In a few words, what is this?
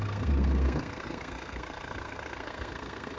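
car engine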